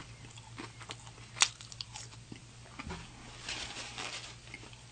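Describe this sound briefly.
A man chewing and biting food close to the microphone.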